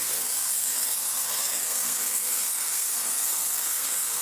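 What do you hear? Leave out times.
Spray welding torch flame hissing steadily as it preheats a cast iron cylinder head.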